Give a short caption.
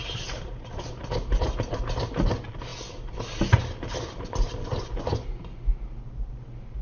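Wire whisk stirring thick batter in a stainless steel mixing bowl.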